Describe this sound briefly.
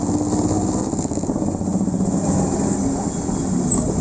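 Escorts-Yamaha RX 100's two-stroke single-cylinder engine running at low revs as the motorcycle rolls slowly, its rapid pulsing beat rising and falling a little with the throttle.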